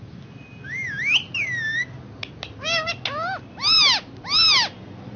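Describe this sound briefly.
Indian ringneck parakeet calling: bursts of rapid staccato chirps alternating with short rising-and-falling whistles.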